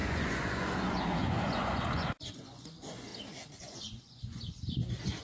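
Wind noise rushing on the microphone, which cuts off abruptly about two seconds in; small birds chirping repeatedly in short high notes, clearest after the wind stops.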